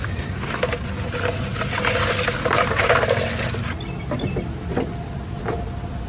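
Rustling and scattered clicks of multi-strand sprinkler valve wire being pulled off its plastic spool and laid into a dirt trench, with steps in soft soil. A steady low rumble runs underneath.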